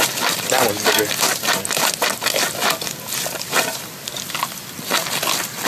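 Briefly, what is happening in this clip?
Irregular light taps, scuffs and scrapes on pavement as a landed catfish and a rat move on the asphalt and are handled with a towel.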